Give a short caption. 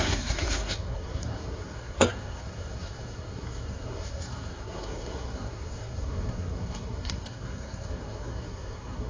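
Footsteps crunching and scraping on a gravel- and debris-strewn cellar floor.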